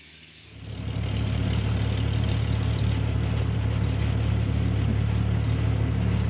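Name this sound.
car engine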